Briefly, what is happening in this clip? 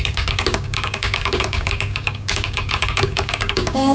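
Steady, fast typing on a mechanical keyboard fitted with stock Neapolitan Ice Cream switches and GMK doubleshot keycaps in a Rama Kara case: a continuous run of quick keystroke clacks.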